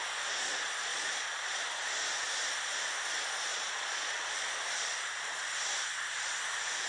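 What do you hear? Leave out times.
Pressure washer jet spraying onto porcelain patio slabs.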